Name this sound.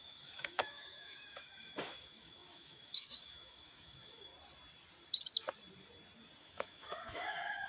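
canary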